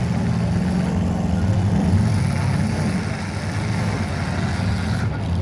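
Several demolition derby cars' engines running and revving at once, a loud steady mix with the pitch rising and falling as the drivers work the throttles.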